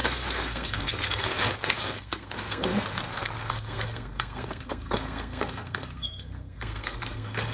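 Plastic wrapping and tissue paper crinkling and rustling in irregular spurts as hands rearrange items in a gift basket.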